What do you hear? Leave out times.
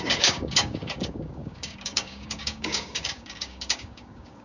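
Irregular metal clicks and scrapes from a button-head bolt being turned by hand into a zinc-plated steel skid plate, with hands knocking against the plate.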